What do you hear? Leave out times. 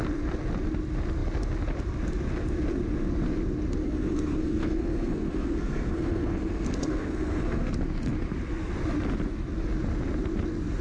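Motorcycle running at a steady cruising speed, its engine note holding even with no revving, under heavy wind rumble on the microphone.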